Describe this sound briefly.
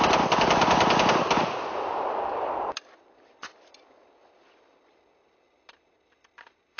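AKS-74U carbine (5.45×39 mm) shooting.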